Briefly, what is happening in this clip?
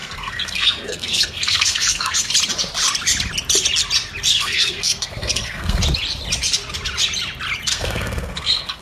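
A flock of budgerigars chattering and squawking, a dense stream of quick calls with no pause. A few low thumps come through now and then.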